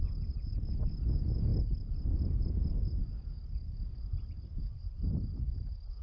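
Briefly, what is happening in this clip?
Wind buffeting the microphone in gusts that swell and fade, over a steady high chirring of insects.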